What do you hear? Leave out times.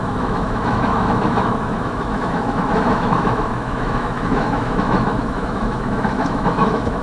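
Double-stack intermodal freight cars rolling past on the rails: a steady rumble of steel wheels with some clickety-clack over the rail joints, heard from inside a parked vehicle.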